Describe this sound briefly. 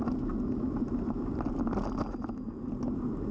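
Bicycle rolling over paved paths: a steady low rumble of tyres and frame vibration.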